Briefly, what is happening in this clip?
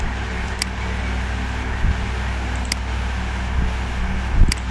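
Four sharp computer-mouse clicks spread across a steady low hum.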